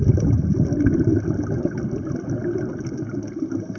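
A scuba diver's exhaled breath bubbling out of a regulator underwater: a loud, crackling bubbling rumble that begins suddenly and eases off a little toward the end.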